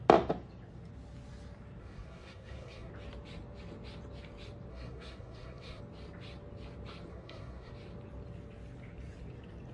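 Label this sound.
cat drinking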